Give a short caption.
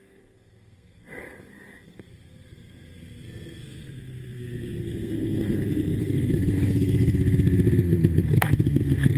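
Snowmobile engine running under the rider with its pitch rising and falling as the throttle works.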